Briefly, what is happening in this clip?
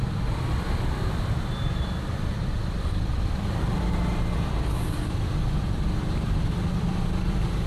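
Steady low rumble of idling engines from a queue of cars and motorbikes stuck in slow traffic on a wet street.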